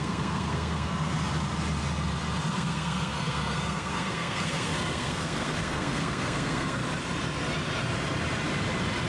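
Oil sizzling steadily around chips deep-frying in a wire basket, over a continuous din of street traffic. A low hum underneath drops away about two and a half seconds in.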